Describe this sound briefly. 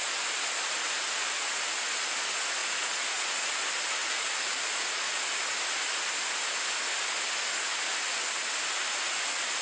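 Staged-combustion liquid rocket engine firing steadily in a long-duration hot-fire test. The even, rushing noise of the exhaust holds at one level, with no change in pitch and no pops.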